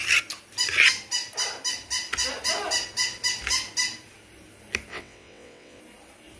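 Battery-powered plush toy dog running on the tile floor, giving a rapid run of short, even, high-pitched pulses, about four a second, for about three seconds. Two louder cries come first, about half a second and a second in.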